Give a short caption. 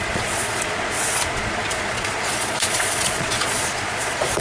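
Cardstock junk-journal pages and pockets being handled and turned over on a cutting mat: soft paper rustles and a few light knocks, three of them sharper, over a steady hiss.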